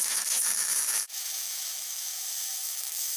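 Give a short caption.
Wire-feed (MIG) welder arc running as a weld bead is laid on steel: a steady hiss.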